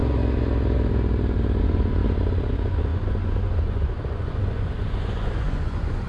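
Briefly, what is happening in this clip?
Yamaha Super Ténéré parallel-twin motorcycle under way, its engine running steadily under a constant rush of wind noise.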